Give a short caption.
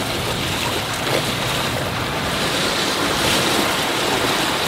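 Sea water rushing and splashing along the hull of a Pearson 35 sailboat under sail, a steady wash with some wind on the microphone.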